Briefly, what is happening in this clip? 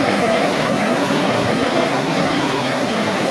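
Ocean surf breaking and washing up a sandy beach, a steady rushing wash with no single crash standing out.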